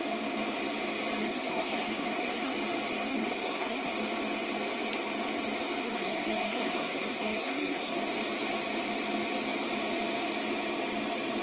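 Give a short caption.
Heatline gas boiler starting up as its control panel is worked: a click.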